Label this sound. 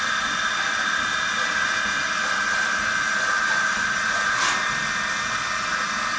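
machining center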